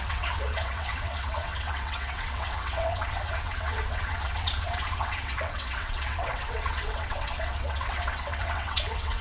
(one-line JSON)
{"title": "Leliūnų, Lithuania, on old dam", "date": "2015-08-20 16:15:00", "description": "soundscape from the edge of old soviet dam", "latitude": "55.48", "longitude": "25.40", "altitude": "155", "timezone": "Europe/Vilnius"}